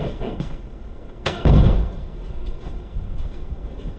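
A door shutting with a thump about one and a half seconds in, among fainter knocks and rustles.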